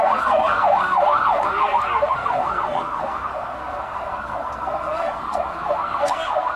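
Emergency vehicle siren on a fast yelp, sweeping up and down about three times a second. It starts suddenly, slowly fades, and cuts off just before the end.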